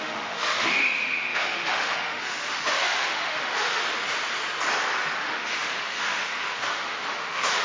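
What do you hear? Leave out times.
Ice hockey skate session: skate blades scraping and carving the ice.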